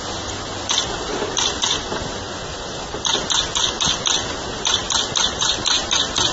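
Camera shutters clicking, singly and in quick pairs, a few at first and then about three a second from about three seconds in.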